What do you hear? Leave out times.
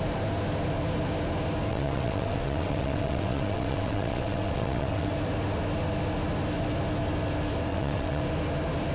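Light aircraft's engine and propeller running steadily in level cruise, a constant drone with air rush, heard inside the closed cockpit.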